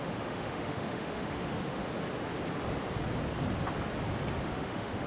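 Windstorm gusting through tall bare trees: a steady rushing noise, with low rumbling of wind buffeting the microphone.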